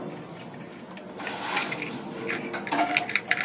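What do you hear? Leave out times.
Metal hand tools and bolts clinking and clattering while the scooter's CVT cover bolts are fitted.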